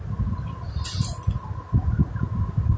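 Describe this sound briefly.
Irregular low rumbling and soft knocks of a hand-held phone microphone being handled.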